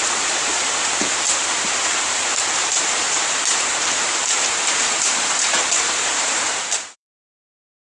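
Steady rain falling on a wet stone patio, an even hiss with scattered sharp ticks. It cuts off to silence about six and a half seconds in.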